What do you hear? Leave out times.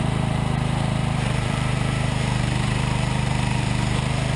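A Regon R1 firewood processor and a JCB 2CX backhoe loader running together, a steady, unbroken engine hum with no clear knocks or changes.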